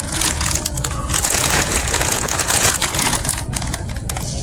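Plastic wrapper of an Oreo cookie package crinkling as it is handled and turned over, a dense crackle that dies down near the end.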